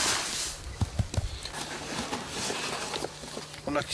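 A burst of rustling from clothing and fur as a captured mouflon is held and handled, followed by a few soft knocks and scuffs.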